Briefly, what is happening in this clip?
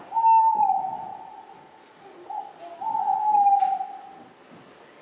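Owl hooting.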